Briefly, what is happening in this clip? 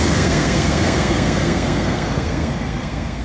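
Sea surf washing onto a sandy beach.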